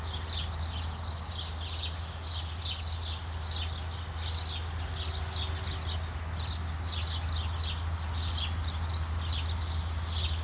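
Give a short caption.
Outdoor ambience.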